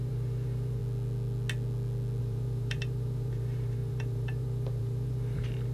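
A steady low electrical hum, with about six sharp clicks between two and five seconds in, two of them close together, as a plastic trimming tool works the presets on the CB radio's circuit board.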